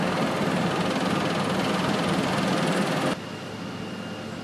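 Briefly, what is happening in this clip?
Asphalt paver's diesel engine running steadily, heard close up.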